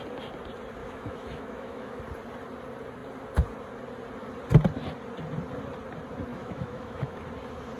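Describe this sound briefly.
Honey bees humming steadily around an open hive, with a few sharp knocks from the hive lid and boxes being handled. The loudest are a pair of knocks close together late on.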